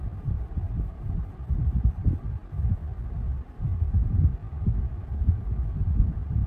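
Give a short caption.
Crayon rubbing back and forth on paper over a table: a dull, rapidly pulsing scrubbing from quick colouring strokes.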